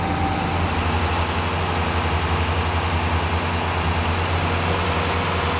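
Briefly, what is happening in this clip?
John Deere 55-series tractors' six-cylinder diesel engines running steadily under load while pulling ploughs.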